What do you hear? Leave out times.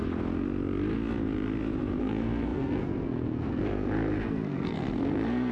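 Dirt bike engine running hard as it is ridden, its pitch rising and falling again and again as the throttle is worked.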